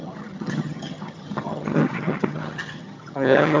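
Footsteps in flip-flops on a hard floor: a handful of light, uneven clacks. A man starts talking near the end.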